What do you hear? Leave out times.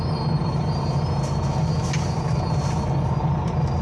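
Interior noise of a Wright Eclipse Gemini 2 Volvo B9TL double-decker bus under way: the steady low drone of its Volvo D9B diesel with road noise and a few light rattles.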